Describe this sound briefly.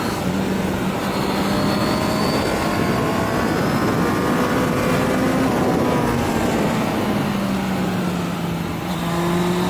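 Suzuki Bandit 600's inline-four engine pulling a motorcycle up a climb, with a rush of wind noise.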